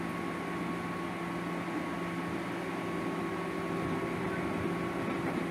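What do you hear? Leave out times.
JR 205-series electric train's traction motors running loud under the floor of motor car MoHa 205-270, a whine of several tones slowly rising in pitch as the train picks up speed. Under it is the steady rumble of wheels on the rails.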